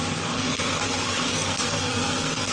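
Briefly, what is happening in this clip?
A steady mechanical hum with faint scattered clicks as raw shrimp are turned over by hand in a plastic tub.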